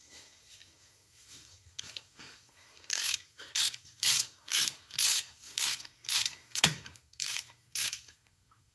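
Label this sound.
ratchet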